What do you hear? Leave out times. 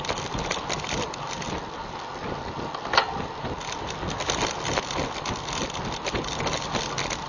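Wind rushing over the microphone and tyre noise from a pack of road bicycles riding on asphalt.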